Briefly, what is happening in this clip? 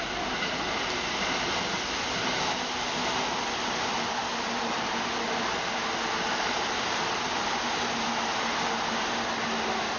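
JR East E531 series electric train passing along the Joban Line tracks.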